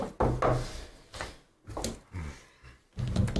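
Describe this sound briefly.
Trading cards in hard plastic holders being handled and set down on a table: a string of short knocks and clacks at irregular spacing.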